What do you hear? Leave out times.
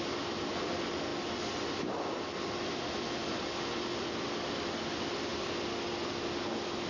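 Steady hum of running shop machinery: an even rushing noise with a constant mid-pitched tone, like a blower or vacuum pump, holding at one level throughout.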